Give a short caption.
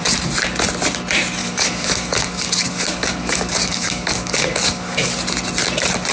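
A tarot deck shuffled overhand from hand to hand.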